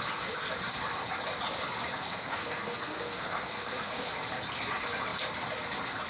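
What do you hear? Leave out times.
Snowmelt running down into a storm drain beneath a street grate: a steady gushing and splashing of falling water, with scattered small drips.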